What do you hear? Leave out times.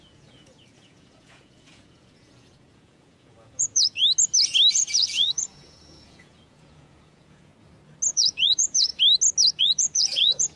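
Cinereous tit (gelatik batu) singing.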